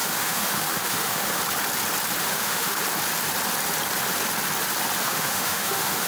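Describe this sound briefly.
Water of a partly frozen river running steadily under and around the ice, an even rushing that does not change.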